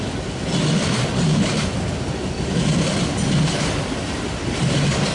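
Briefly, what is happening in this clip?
Freight train of autorack cars rolling past.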